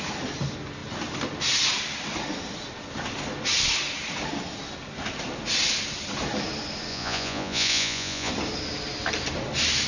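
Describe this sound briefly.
Automatic pneumatic spout-pouch filling machine cycling.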